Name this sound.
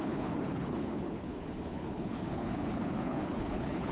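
ocean surf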